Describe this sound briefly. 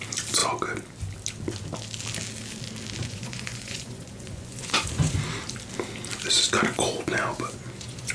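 Close-up mouth sounds of eating: wet chewing and smacking of stretchy melted cheese and beef, with crisp crunches of fried hash brown patties coming in several bursts.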